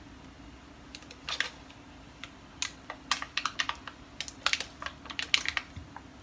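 Knife slicing through a foil-wrapped block of butter: quiet, irregular clicks and crinkles of the foil wrapper, several a second, starting about half a second in.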